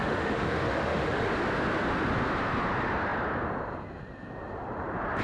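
Model rocket motor firing, heard through a camera mounted on the rocket itself: a loud, steady rushing hiss of thrust during the climb. It dips about three and a half seconds in and swells again near the end.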